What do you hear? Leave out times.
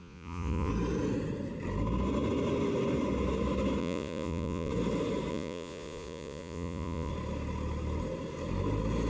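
JCB 3DX backhoe loader's diesel engine working in loud surges as the machine drives through a shallow river, with its wheels churning and splashing the water.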